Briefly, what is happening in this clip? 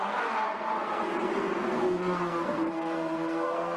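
Supercar engine running loud.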